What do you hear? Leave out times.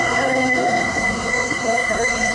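London Overground Class 378 electric train pulling into the platform and slowing to a stop: its motors whine in a falling pitch as it slows, over a steady high squeal.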